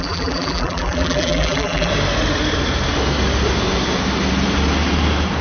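Steady motor-vehicle noise, like road traffic, swelling about a second in and easing off near the end.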